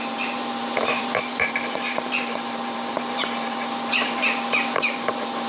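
A bird, taken for a jay, chastising the cat with short, sharp calls repeated at irregular intervals: alarm calls at a predator. A steady hum runs underneath.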